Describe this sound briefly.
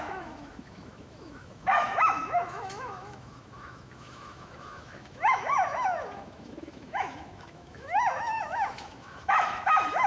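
A dog barking repeatedly, in runs of sharp barks broken by short pauses.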